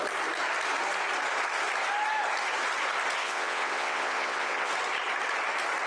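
A roomful of people applauding, steady and loud.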